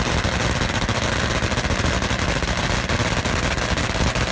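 Drag racing motorcycle engine running loud through open exhaust pipes, a rapid, even train of sharp exhaust cracks over a deep rumble.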